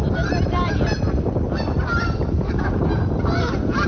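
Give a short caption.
Waterfowl honking over and over, a quick run of short calls.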